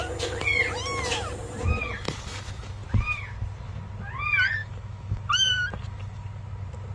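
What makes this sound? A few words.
kitten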